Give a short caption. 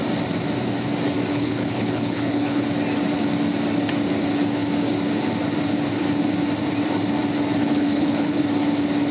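Steady cabin noise of a Boeing 767 taxiing, heard inside the cabin: its jet engines run at low taxi power, a constant hum with one steady droning tone on top.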